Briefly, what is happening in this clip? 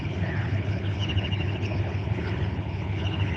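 Diesel locomotive 8041 working hard under heavy exhaust as it pulls a train away from a station, heard at a distance as a steady low engine drone. Birds chirp repeatedly over it.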